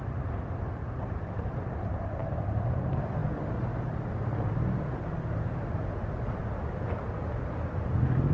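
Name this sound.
vehicle engine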